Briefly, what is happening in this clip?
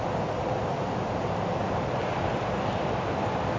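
Steady outdoor background noise: an even, constant hiss in the woods, with a few faint, short, high chirps scattered through it.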